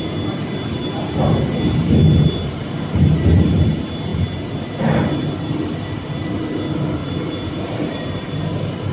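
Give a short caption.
Steady machinery noise of a running plastic sheet extrusion line: motors, fans and rollers, with several constant high-pitched whines over the din.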